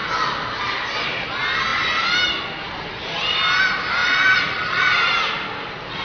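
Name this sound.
cheer chant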